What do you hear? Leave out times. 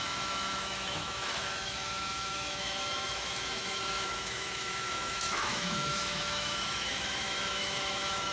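Roomba robot vacuum running on a hardwood floor: a steady motor and brush whine made of several constant tones, with a couple of brief knocks.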